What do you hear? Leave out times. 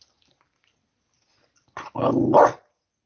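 Small dog growling in low rumbling spells with silent pauses between.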